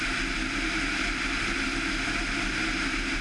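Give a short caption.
Van's RV-7's 200 hp four-cylinder Lycoming IO-360-A1A engine and propeller droning steadily in flight, at an unchanging power setting.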